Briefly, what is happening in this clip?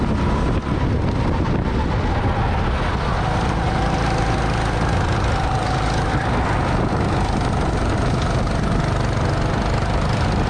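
Rental go-kart running flat out on track, heard onboard.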